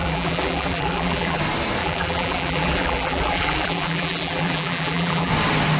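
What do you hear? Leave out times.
KONE MonoSpace machine-room-less traction elevator car travelling upward, heard from inside the car.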